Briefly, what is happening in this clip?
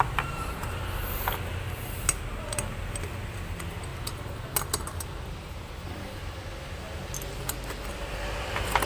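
Small metal parts of a motorcycle cylinder head clinking and tapping now and then as the rocker arm and its pin are worked out by hand.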